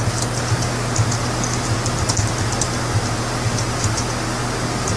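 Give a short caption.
Typing on a computer keyboard: irregular runs of key clicks, some quick and some spaced out, over a steady low hum.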